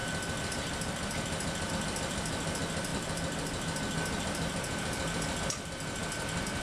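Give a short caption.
AK-3 reciprocating air compressor on an Ohmi Railway 700 series electric railcar (rebuilt Seibu 401 series) running steadily.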